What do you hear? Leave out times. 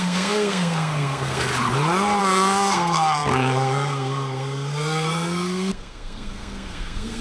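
Rally cars driven hard past on a special stage, engines revving high and dropping again and again with gear changes and lifts. The sound comes in several separate passes, each cut off suddenly.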